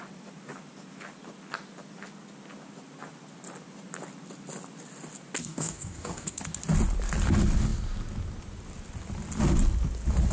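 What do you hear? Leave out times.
Low background with faint ticks.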